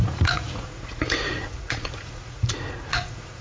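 Trigger of a Kaiweets KTI-W02 thermal imager being pressed repeatedly, about five sharp plastic clicks spaced half a second to a second apart, switching its LED floodlight and laser pointer on and off. The lights engage only on maybe every other press.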